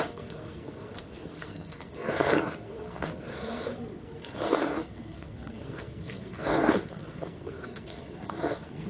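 A person slurping instant noodles off a fork, about five loud, hissy slurps roughly two seconds apart, with softer chewing between them.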